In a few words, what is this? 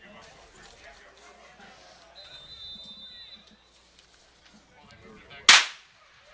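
bang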